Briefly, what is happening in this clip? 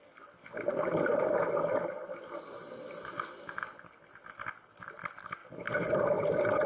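Scuba diver breathing through a regulator underwater.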